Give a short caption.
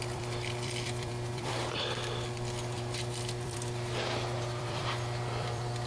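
Velcro straps and a wire being handled and fastened under a car: a few short rustling scrapes, over a steady low hum.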